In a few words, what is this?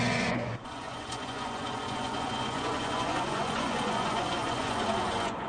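tractor engine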